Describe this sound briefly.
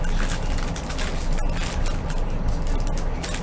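Foil-wrapped Panini Select card packs being handled and stacked on a table.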